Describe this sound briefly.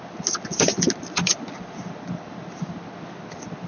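Paper flash cards being handled and swapped.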